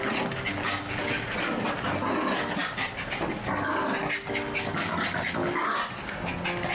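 Two small dogs playing rough: panting and scuffling, with many quick scrabbles and taps of claws on a floor play mat.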